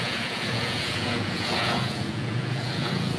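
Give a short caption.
Pressure washer running steadily, its high-pressure water jet hissing against the concrete pavement over the low hum of the machine.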